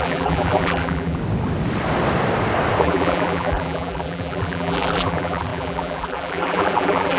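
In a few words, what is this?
ocean waves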